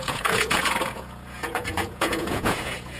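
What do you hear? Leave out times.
Steady low hum of aquarium equipment.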